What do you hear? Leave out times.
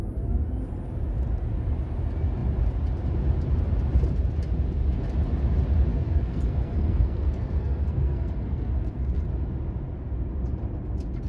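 Inside the cabin of a Tesla Model 3 Performance, its two electric motors whine and rise in pitch over loud road and tyre rumble as it accelerates hard from a standstill.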